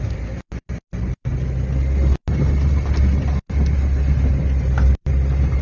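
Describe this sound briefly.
Car driving over a rough dirt track, heard from inside the cabin.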